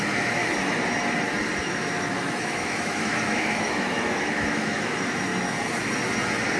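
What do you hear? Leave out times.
Vacuum cleaner running steadily, a continuous rush of air with a faint steady motor hum underneath.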